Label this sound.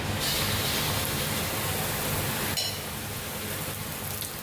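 frying food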